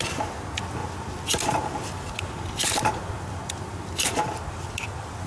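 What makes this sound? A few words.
ferro rod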